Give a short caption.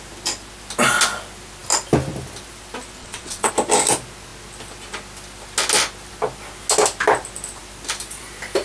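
Steel parts of a drill-press milling spindle adapter clicking and knocking as the assembly is taken apart by hand and the pieces set down on a workbench: scattered light clinks and taps.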